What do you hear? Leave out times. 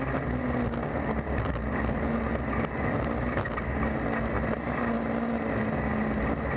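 Class 4 autograss racing car's engine heard from inside the cockpit, running hard on the dirt track, its note rising and falling repeatedly as the driver accelerates and lifts through the corners, over a steady rush of noise.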